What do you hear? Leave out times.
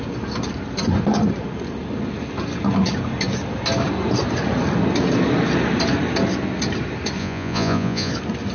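Metal spatula clanking and scraping against a wok while gobi manchurian is stir-fried.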